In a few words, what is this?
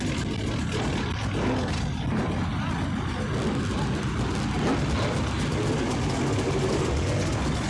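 car engine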